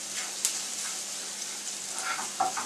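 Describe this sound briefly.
Crushed ginger and garlic sizzling in hot oil in a non-stick frying pan, stirred with a spatula that scrapes and taps the pan a few times.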